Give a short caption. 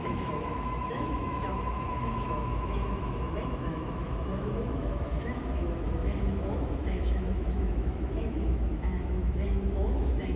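Double-deck suburban electric train pulling out of an underground platform: low rumble and wheel noise build as it gathers speed.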